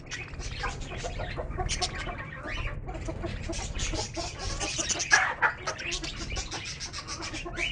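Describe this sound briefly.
A flock of budgerigars chattering, with a busy, continuous mix of high chirps and warbles, plus some lower clucking from chickens.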